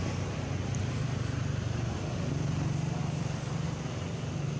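A motor engine running steadily with a low hum, its note stepping up slightly about two and a half seconds in.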